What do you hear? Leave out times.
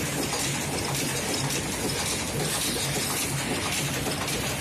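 Automatic screw-making machines running at speed: a loud, steady, rapid metallic clatter of the reciprocating die mechanism, with no let-up.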